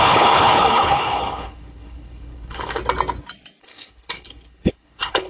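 Hairdryer on high heat blowing steadily for under two seconds, then stopping. A series of light, uneven clicks and ticks follows as the sliding weights on an Ohaus beam balance are nudged along the beam.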